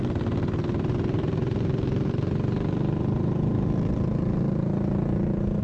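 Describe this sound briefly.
Onboard sound of a racing kart's Predator 212 single-cylinder four-stroke engine running at a steady, moderate speed while the kart circles slowly under a caution flag.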